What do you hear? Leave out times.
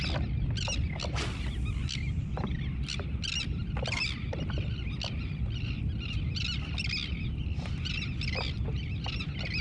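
Small irregular ticks and slaps of water lapping against a stand-up paddle board, over a steady low wind rumble on the microphone.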